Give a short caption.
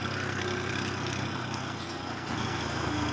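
Steady engine-like running sound, like a tractor, wavering a little in pitch.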